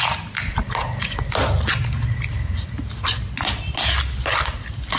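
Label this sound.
spoon in bowl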